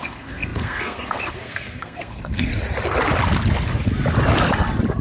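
Wind buffeting the microphone with a low rumble, over water lapping at a muddy shoreline; the rumble grows louder a little under halfway through.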